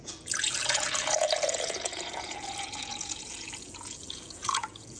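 Boiled purple-corn water poured from a jug into a tall glass tumbler, a steady splashing pour that starts about half a second in, its tone rising slightly as the glass fills.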